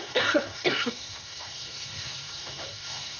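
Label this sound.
cough and frying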